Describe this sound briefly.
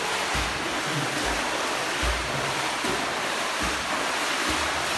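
Steady wash and splashing of pool water as swimmers move through an indoor swimming pool.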